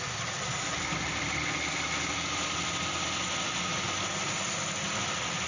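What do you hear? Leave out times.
Steady din of heavy machinery: diesel dump-truck and wheel-loader engines running together with a stone crusher and its conveyors, a continuous rumble with a faint steady whine over it.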